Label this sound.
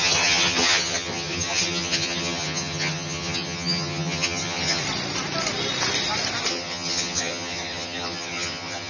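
tree climbing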